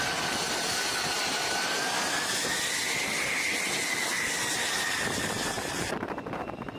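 F-35 Lightning II's F135 jet engine running as the fighter taxis on a carrier deck: a steady rush with a high whine that rises a little in pitch midway and then eases back. Near the end it gives way to a quieter, gusty wind-like rush with a faint high tone.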